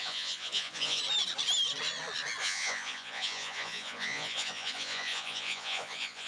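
A mixed flock of gulls and Canada geese calling on the water, with many short calls overlapping in a continuous chorus of high-pitched gull cries and lower goose honks.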